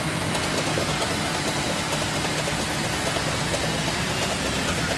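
Sawmill band resaw and surrounding mill machinery running steadily: a constant mechanical drone with a low hum and no clear breaks.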